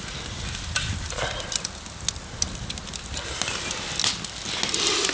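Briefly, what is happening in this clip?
Wood campfire in a steel fire ring crackling quietly, with scattered sharp pops.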